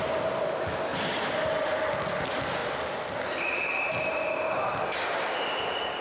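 Echoing sports-hall din of volleyballs being struck and bouncing on a hard court floor, with a sharp hit about five seconds in.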